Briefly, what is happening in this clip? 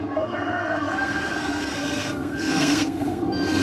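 Steady hum of a 1:10 scale RC hydraulic dump truck's pump motor running.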